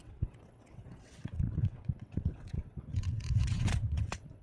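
Handling noise from a Canon A-1 film camera being held and fingered close to the microphone: uneven rubbing and soft knocks, getting busier a little past the middle, with a couple of sharp clicks near the end.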